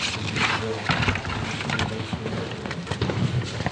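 Indistinct voices in a room, mixed with scattered sharp clicks and knocks.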